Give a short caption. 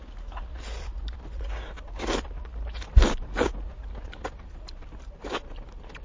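Close-miked eating: noodles slurped and chewed in short bursts, with chopsticks stirring through the noodles in the bowl. A single low thump.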